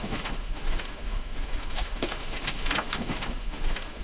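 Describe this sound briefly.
Working noise on the deck of a small aluminium cod jig boat: a steady low rumble under frequent knocks, clicks and clatter as fish and gear are handled.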